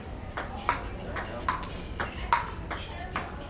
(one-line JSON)
{"title": "Student Center, The College of New Jersey, Pennington Road, Ewing Township, NJ, USA - Game Room", "date": "2014-02-28 17:00:00", "description": "Recording of the chatter in the game room at the TCNJ Stud.", "latitude": "40.27", "longitude": "-74.78", "timezone": "America/New_York"}